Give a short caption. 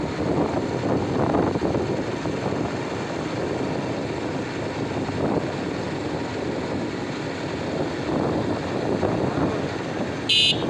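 Bajaj Pulsar motorcycle running along a road, heard from on the bike, with wind rushing over the microphone.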